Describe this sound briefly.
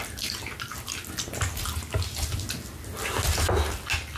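Close-miked chewing and wet mouth sounds of people eating smoked turkey leg, made up of many small irregular smacks and clicks.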